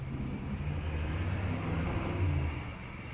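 A low rumble that swells to a peak a little over two seconds in, then fades.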